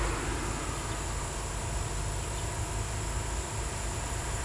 wastewater treatment plant, Marsaskala, Malta - sounds of purification devices
sounds from purification devices at Marsaskala wastewater plant. Highly uncomfortable place, it stinks, had to escape, so recordings are short. it's hard to imagine, that this plant serves more than a small local area. I've read that sewage is often passed-by due to malfunctions.
(SD702, DPA4060)